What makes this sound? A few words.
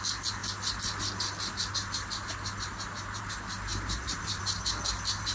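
insect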